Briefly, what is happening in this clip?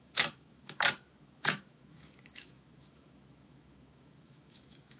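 Hands pushing and squashing glittery slime, giving a dense run of wet squishing and crackling.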